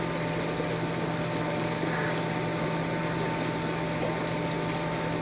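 Aquarium pump running with water circulating: a steady hiss over a low hum, cutting off suddenly near the end.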